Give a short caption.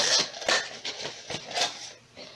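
Plastic egg carton being opened by hand.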